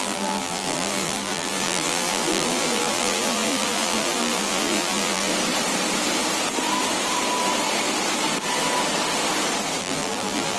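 Steady rushing and splashing of water from the spouts along the walls pouring into a shallow wading channel.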